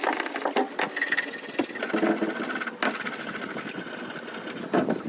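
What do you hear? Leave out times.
An abrasive scrubbing pad rubbed back and forth over the painted steel skin of a 1974 VW Bus door, a quick, irregular run of scratchy scraping strokes as it strips old black paint down to the yellow beneath.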